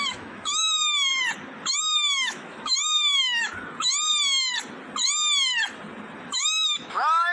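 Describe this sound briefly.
Young kitten mewing.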